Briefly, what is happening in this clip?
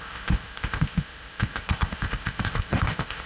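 Computer keyboard being typed on.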